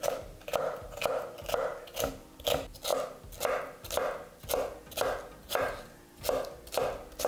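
Kitchen knife dicing sweet bell pepper strips on a wooden cutting board: a steady run of sharp chopping knocks, about two a second.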